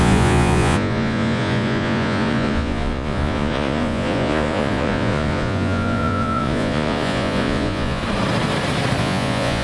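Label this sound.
truck engine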